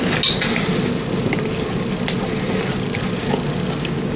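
A metal spoon clinking against a cereal bowl: two sharp clinks about half a second in, then a few faint taps.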